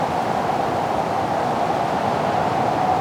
Soundscapes > Nature
blowing wind in forest
antenna, blowing, field-recoding, forest, gale, gust, gusts, nature, trees, wind